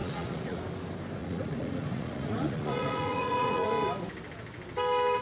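A vehicle horn honks twice over street noise and people talking: a long blast of just over a second, then a shorter, louder one near the end.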